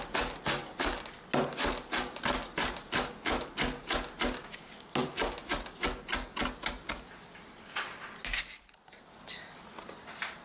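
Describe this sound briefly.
Chef's knife chopping kimchi on a plastic cutting board.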